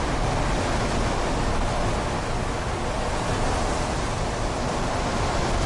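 A steady, loud rushing noise with a deep rumble underneath, even throughout, with no distinct bangs or tones.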